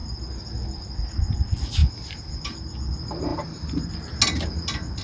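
Night insects trilling steadily with a high, pulsing tone, and two sharp clicks from handling a hooked fish while unhooking it; the second click, about four seconds in, is the loudest.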